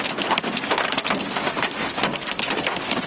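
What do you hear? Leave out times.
Hail and heavy rain pelting down in a storm: a loud, steady dense patter full of sharp clicks from hailstones striking.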